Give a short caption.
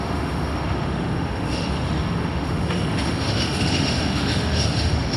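A train running over the rails with a steady low rumble.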